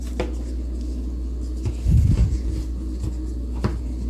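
Hands handling a small plastic action figure and its cloth trench coat: light rustling and small clicks, with a low bump just past halfway and a sharp click near the end, over a steady low hum.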